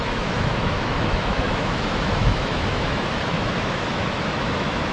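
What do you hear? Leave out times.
Kirifuri Falls heard from its viewing platform: a steady, even rush of falling water.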